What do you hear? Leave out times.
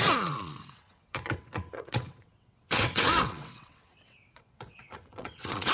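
Cordless power driver with a 15mm socket running the front seat-mounting bolts out of the floor.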